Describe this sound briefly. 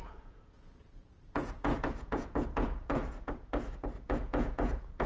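Chalk on a blackboard writing characters.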